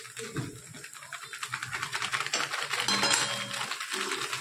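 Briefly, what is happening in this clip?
A plastic spice packet crinkling as pav bhaji masala is shaken out of it into a kadai of vegetables frying in butter and oil.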